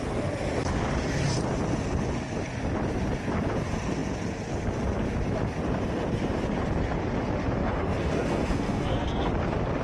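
Loud, steady wind buffeting on the microphone while on the move, with a low rumble of travel underneath.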